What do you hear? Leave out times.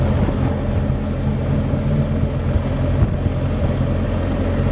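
Motorcycle engine running steadily at cruising speed, with wind and road noise.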